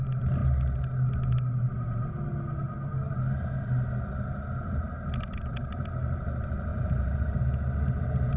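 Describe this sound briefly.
Motorcycle engine running and wind rushing past while riding along a road.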